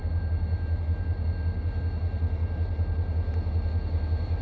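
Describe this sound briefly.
Diesel freight locomotives approaching, a steady low engine rumble that grows slowly louder as they near.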